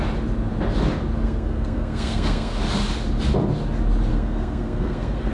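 Off-camera handling of a packed lunch container: a few soft knocks and a rustling, hissy stretch in the middle, over a steady low hum.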